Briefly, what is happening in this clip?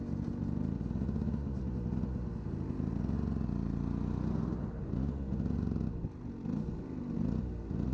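Aprilia 50cc motorcycle engine running while riding, its pitch stepping and gliding up and down with throttle and gear changes.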